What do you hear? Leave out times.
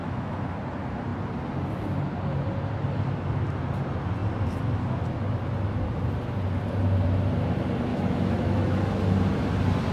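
City street traffic: cars running past in a steady wash of engine and tyre noise.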